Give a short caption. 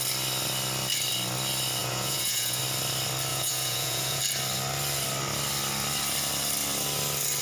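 Backpack brush cutter's engine running steadily as its cutting head trims low shrubs, the pitch wavering slightly up and down with the load.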